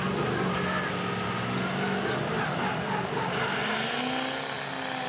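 Two mega mud trucks' engines running at full throttle under heavy load as they pull against each other, bumper to bumper, in a tug of war. The engine pitch rises about four seconds in.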